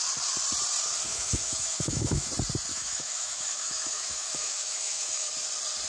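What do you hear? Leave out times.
Battery-powered Thomas & Friends toy train motors running on plastic track: a steady high whirring hiss with a fast fine rattle.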